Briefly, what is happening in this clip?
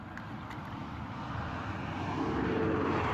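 An engine passing by.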